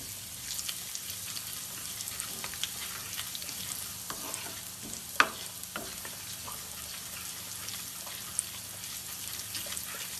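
Cumin seeds sizzling and crackling in hot desi ghee as a tadka (tempering) fries, with scattered small pops and one sharp click about five and a half seconds in.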